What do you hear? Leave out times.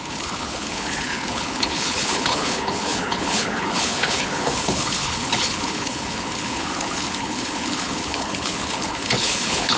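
Noodles sizzling in a wok over a high flame while a steel ladle stirs and scrapes them, with frequent clinks of the ladle against the wok.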